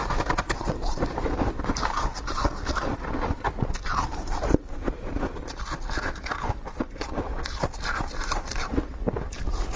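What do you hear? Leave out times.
Close-miked crunching of shaved ice as it is bitten and chewed, mixed with gloved hands scraping and pressing the ice in a glass dish. A continuous run of crackles and crunches, with no pause.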